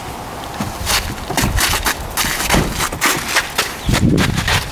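Hurried footsteps crunching on packed snow: a rapid, irregular run of sharp thuds and crunches that starts about a second in.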